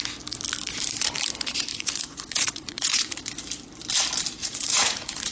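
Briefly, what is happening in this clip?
Plastic trading-card pack wrapper being torn open and crumpled, with irregular sharp crinkling crackles throughout.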